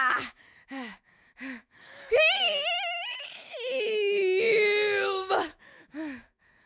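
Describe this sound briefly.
A person's voice straining with effort, as if heaving up a heavy weight.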